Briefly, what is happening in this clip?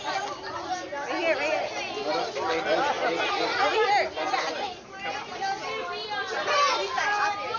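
Background chatter of a crowd of party guests, many overlapping voices with children's voices among them.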